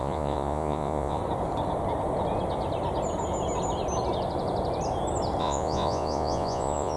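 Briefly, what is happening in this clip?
Steady low outdoor background noise.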